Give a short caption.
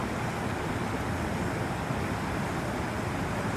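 Steady rushing outdoor background noise, even and unchanging, with no animal calls standing out.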